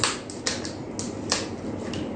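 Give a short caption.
Wire cutters snipping through stiff plastic blister packaging: a string of irregular sharp snips and crackles of the plastic.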